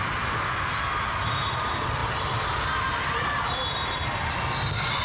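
Indoor volleyball game in a busy tournament hall: many players' and spectators' voices overlapping, short high sneaker squeaks on the court floor, and a sharp ball impact near the end.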